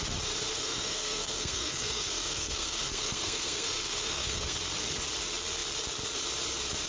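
Fiber laser marker firing continuously at one spot on an aluminium plate: a steady, loud hiss as the beam ablates a hole into the metal.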